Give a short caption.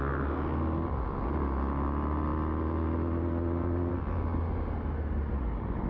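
Sport motorcycle engine running under way with wind noise.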